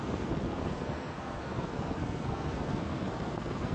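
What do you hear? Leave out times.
Wind rushing over the microphone of a BMW R1200GS Adventure motorcycle ridden at about 90 to 125 km/h, with its boxer-twin engine running steadily underneath.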